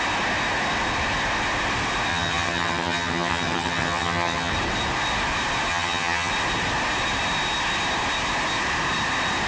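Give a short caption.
Jet engines of a Boeing 747-400F freighter running at taxi power as it rolls in, a steady loud roar.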